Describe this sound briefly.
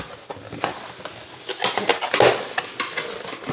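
Cardboard packaging being handled: a box lid and flaps being opened and paper inserts shuffled, giving scattered scrapes, rustles and light knocks.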